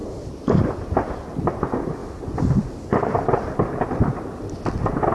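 Fireworks going off 1 or 2 kilometres away: a steady scatter of pops and bangs, with one louder bang just under half a second in and a dense run of crackling pops from about two and a half seconds in.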